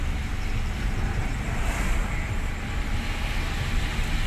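Road and engine noise inside a moving car, a steady deep rumble. About two seconds in, an oncoming vehicle passes with a brief whoosh.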